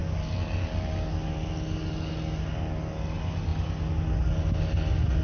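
A distant engine drones steadily with an even hum, under low wind rumble on the microphone that turns gustier near the end.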